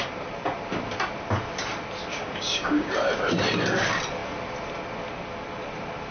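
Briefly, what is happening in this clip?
Steel pry bar clinking and knocking against the cast-iron crankcase of a Kohler KT17 twin while the case halves are pried apart.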